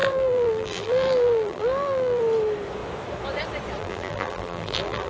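An outdoor park exercise machine's metal pivots squeaking three times in a row as it is worked stroke by stroke, each squeak sliding up and then slowly down in pitch over about a second. The squeaks stop about two and a half seconds in.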